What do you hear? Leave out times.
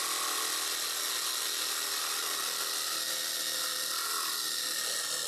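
Parkside PSSSA 20 Li B2 cordless 20 V jigsaw/sabre saw cutting through a piece of metal.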